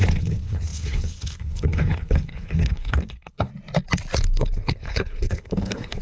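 Heavy rumble of rubbing and wind buffeting on a body-worn camera's microphone during a skiing fall. From about halfway in it gives way to a quick run of sharp knocks and scrapes as skis, poles and camera bang about in the snow while the skier gets going again.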